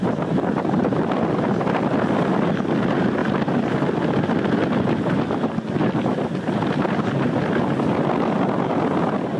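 Steady wind rushing over the microphone aboard a moving boat, a loud even noise that hardly changes.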